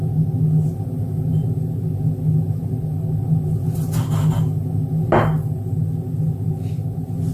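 A drinking glass pressed and twisted into soft dough with a short rustling scrape, then set down on the hard worktop with one sharp glassy knock about five seconds in. A steady low hum runs underneath.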